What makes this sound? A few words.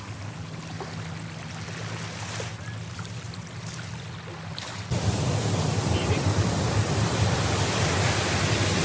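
ocean surf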